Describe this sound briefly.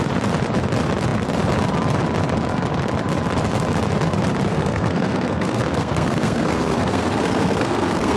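Large aerial fireworks display.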